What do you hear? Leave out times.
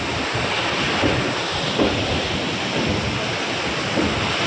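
Wind buffeting the microphone over open floodwater, a gusty rushing noise with low thumps.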